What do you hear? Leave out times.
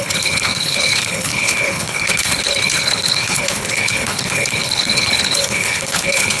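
Wood fire crackling with scattered sharp pops, layered with a looped night chorus.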